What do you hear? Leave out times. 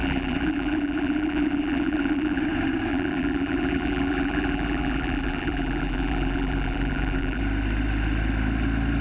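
Onboard sound of a 1930 Terrot 350 HST's single-cylinder engine under way.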